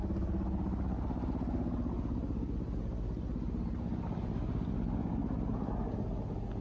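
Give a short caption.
Distant helicopter flying, a steady engine drone that swells and fades slightly.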